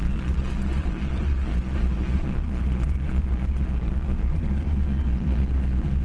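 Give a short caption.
Freight train cars rolling past, double-stack container well cars and an open hopper: a steady rumble of steel wheels on the rails, with a few faint clicks late on.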